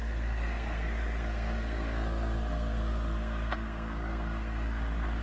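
Small boat's outboard motor running at a steady speed, a constant droning hum over a low rumble, with water washing past the hull.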